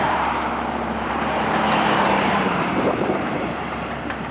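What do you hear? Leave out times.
Sumitomo hydraulic excavator's diesel engine running steadily under digging load, with the bucket knocking and scraping through wet soil in many sharp clunks.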